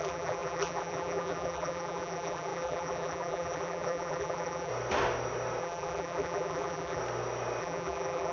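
Steady hum inside a 105-series electric train car standing at a station, from its onboard equipment with the traction motors idle. A single sharp knock about four and a half seconds in, dying away quickly.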